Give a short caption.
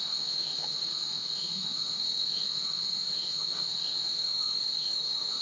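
Forest insects trilling.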